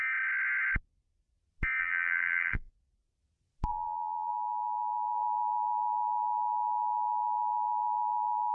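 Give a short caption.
Emergency Alert System tones.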